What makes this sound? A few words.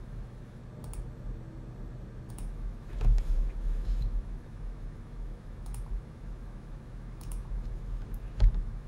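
computer mouse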